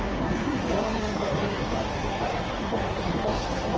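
Steady rumbling background noise of a large, hard-surfaced indoor passage, with a few faint knocks in it.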